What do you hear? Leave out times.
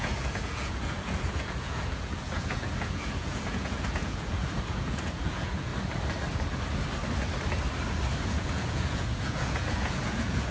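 Freight cars, boxcars and covered hoppers, rolling steadily past on the track: the continuous rolling noise of steel wheels on rail, with repeated clacks as the wheels cross the rail joints.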